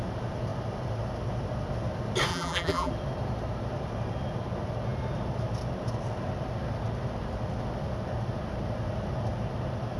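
Steady low rumble and hum of a Keihin-Tohoku Line commuter train, heard from on board, with a short hiss about two and a half seconds in.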